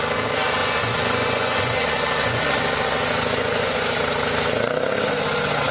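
Scania 164G 480 truck's V8 diesel running steadily at idle through an open straight-through exhaust with twin tailpipes. The sound is loud and even, with no clear rev rise in this stretch.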